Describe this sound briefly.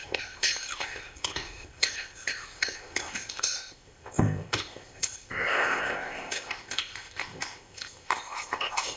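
Eating utensils clicking and clinking against ceramic bowls and plates as food is eaten, many quick irregular taps.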